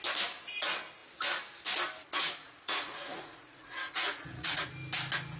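Hand hammer striking a sheet-metal milk can top, working the neck ring into its opening: sharp metallic taps about twice a second, a short pause, then quicker taps. A steady low hum comes in about two-thirds through.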